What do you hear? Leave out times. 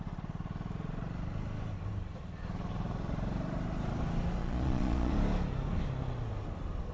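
A new KTM motorcycle's engine running at low road speed.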